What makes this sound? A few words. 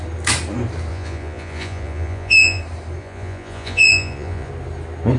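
embroidery machine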